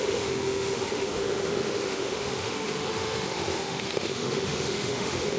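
Several racing go-karts' small engines running together in a loud, steady drone as the pack laps the track.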